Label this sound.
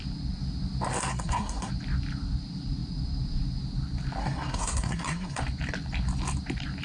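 cat eating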